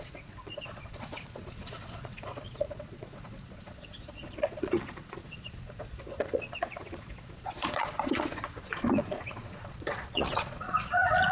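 Flock of Muscovy ducks feeding at plastic trays: scattered soft pecking clicks and low calls, with a few louder sharp knocks about seven and a half to eight and a half seconds in and a longer pitched call near the end.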